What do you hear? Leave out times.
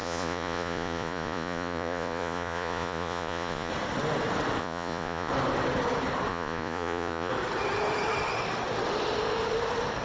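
Electric go-kart driven hard around a track, heard from on board. The motor's whine rises and falls with each burst of speed and each lift for a corner, over a steady rush of wind and tyre noise.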